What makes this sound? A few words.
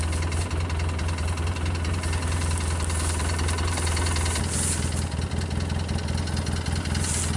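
vehicle engine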